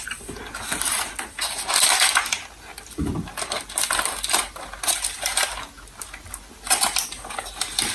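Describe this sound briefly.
Paper sandwich wrapper crinkling as the sandwich is held and bitten into, with faint chewing. The rustling comes in bouts.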